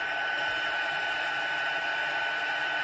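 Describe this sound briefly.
Handheld craft embossing heat gun running steadily, blowing hot air over stamped card to melt embossing powder: an even rush of air with a constant high whine from its fan.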